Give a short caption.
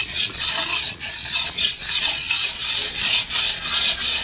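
Long metal spatula scraping and stirring against the bottom of a large metal kadai of frothing milk, in quick repeated strokes.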